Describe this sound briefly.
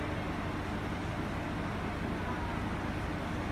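JR Shikoku 2600 series diesel railcar standing and idling, a steady low engine drone with a constant hum.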